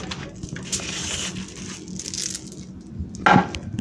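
Rustling and handling noise from rummaging through cleaning supplies, with small clicks and one sharp knock about three and a half seconds in.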